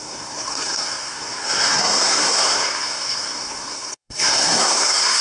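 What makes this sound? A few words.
waves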